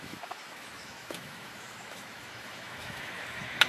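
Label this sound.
wire fence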